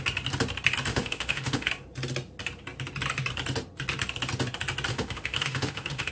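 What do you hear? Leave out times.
Fast continuous typing on a Logitech G Pro mechanical keyboard with Romer-G tactile switches: a dense run of key clicks with a few brief pauses. The owner finds that each keystroke carries a ping.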